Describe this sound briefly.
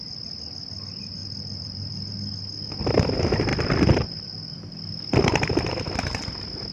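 Insects droning steadily on one high pitch.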